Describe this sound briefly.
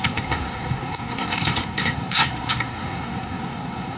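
Scattered small clicks and taps from a precision Phillips screwdriver working the tiny screws that hold a laptop's cooling fan in place, as the screws are undone and lifted out.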